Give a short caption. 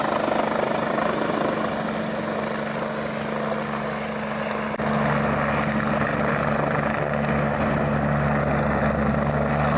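Air ambulance helicopter coming in to land: steady rotor and engine noise grows louder as it approaches and descends.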